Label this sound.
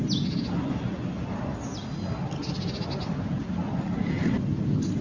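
bird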